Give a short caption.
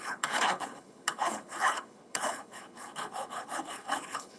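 Flat file rasping across the edges of a die-cast metal locomotive frame in runs of quick back-and-forth strokes with short pauses, taking off casting flash.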